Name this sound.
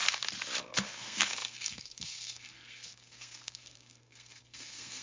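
packaging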